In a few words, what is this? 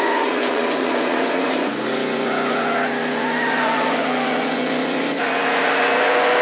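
car engine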